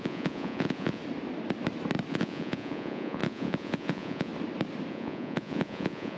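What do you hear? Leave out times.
Fireworks display.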